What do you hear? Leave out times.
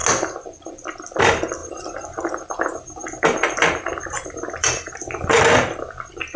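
A spatula knocking and scraping against a cooking pan as fried chhena (cottage cheese) patties are slid into a simmering curry and pushed into the gravy.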